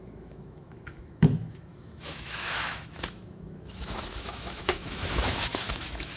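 Plastic packaging crinkling and rustling in bursts as a small fan is pulled out of its wrapping bag, after a single sharp knock about a second in.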